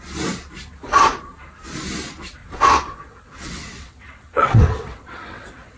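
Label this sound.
breathing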